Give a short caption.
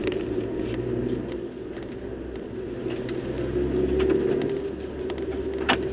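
A vehicle driving along an unsurfaced forest road.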